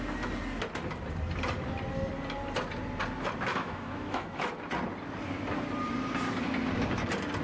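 Volvo EC210BL excavator running under load, its diesel engine humming steadily while the bucket digs into a clay pile. A quick run of sharp clanks and knocks comes from about a half to four and a half seconds in, with a few more near the end.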